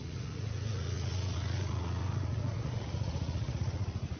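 A motor engine's low, steady hum that swells over the first two seconds and eases off near the end, as of a vehicle passing.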